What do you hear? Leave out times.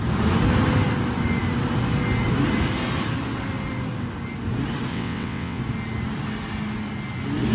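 A 5.3-litre V8 engine running steadily.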